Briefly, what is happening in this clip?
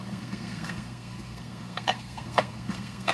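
Scattered light clicks and knocks of small makeup items being picked up and set down on a tabletop as someone rummages through them.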